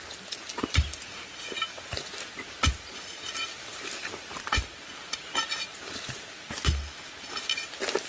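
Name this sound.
digging bar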